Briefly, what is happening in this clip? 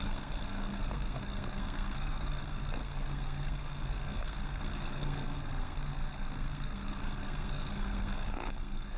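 Cessna 182's six-cylinder piston engine and propeller running steadily, heard close up from under the wing.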